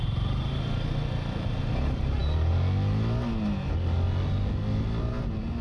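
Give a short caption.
Yamaha YZF-R15M's single-cylinder engine pulling away and accelerating.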